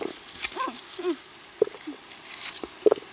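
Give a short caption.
A string of short human grunts and throat noises.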